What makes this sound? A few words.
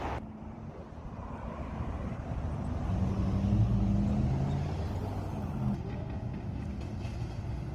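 car engine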